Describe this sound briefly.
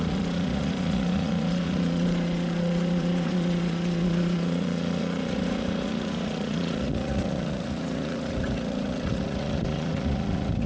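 Remco 5537 12-volt on-demand pump running steadily with an even motor hum, pushing rainwater through the filter board.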